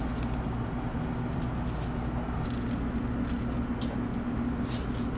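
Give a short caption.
A steady low hum of kitchen equipment, with scattered light clicks and short rustles of hands handling chocolate-glazed donuts and candy toppings on a metal wire rack.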